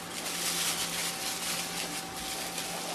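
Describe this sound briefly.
Thin plastic wrapping around a cup crinkling and rustling as it is handled, a dense run of small crackles.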